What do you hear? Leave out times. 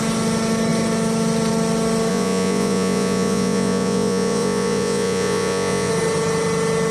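Hydraulic sawdust baling press running, its motor and hydraulic pump giving a steady hum whose pitch pattern shifts a few times as the press works through its cycle.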